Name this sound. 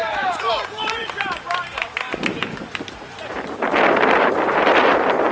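shouting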